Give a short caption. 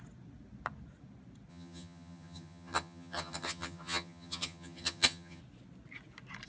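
Sharp little plastic clicks and scrapes from a Canon Rebel XS camera body being handled as its battery pack is slid out of the battery slot.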